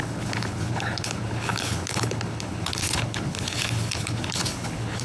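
Paper-and-plastic sterilization pouches holding orthodontic pliers crinkling as they are handled and set down, in a string of short, irregular crackles over a low steady hum.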